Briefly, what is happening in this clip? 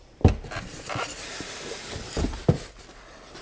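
Styrofoam packing around a heavy sewing machine rubbing and knocking as the machine is lifted out of its box.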